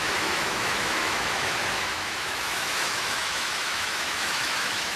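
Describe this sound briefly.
Lionel O-scale three-rail model train rolling past on the track: a steady, even rushing noise of metal wheels on rail and running motors.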